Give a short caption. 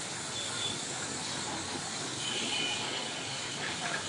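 Steady hiss of water spraying from a hose onto soaped motorcycles, with voices in the background.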